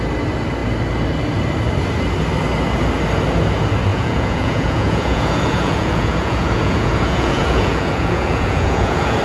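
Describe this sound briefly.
Tokyo Metro Ginza Line 1000-series train pulling out of the station and running past alongside the platform. The rumble builds.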